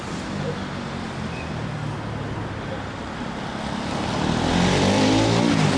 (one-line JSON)
{"title": "Dublin, Valdivia, Los Ríos, Chili - LCQA AMB VALDIVIA RESIDENTIAL EVENING CAR PASSING DOGS BARK MS MKH MATRICED", "date": "2022-08-25 19:30:00", "description": "This is a recording of a street located in Valdivia during evening. I used Sennheiser MS microphones (MKH8050 MKH30) and a Sound Devices 633.", "latitude": "-39.84", "longitude": "-73.24", "altitude": "16", "timezone": "America/Santiago"}